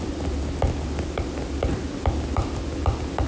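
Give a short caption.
Stylus tip clicking against a tablet screen while words are handwritten.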